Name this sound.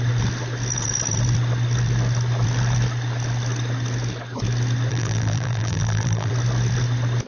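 metal lathe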